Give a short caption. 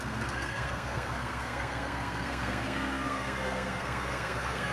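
Tractor diesel engines running.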